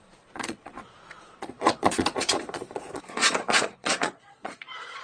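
Small metal clicks, taps and scrapes from a brass porthole trim ring being screwed back onto a wooden cabin wall with a hand screwdriver. The clicks come irregularly and grow thicker and louder about halfway through.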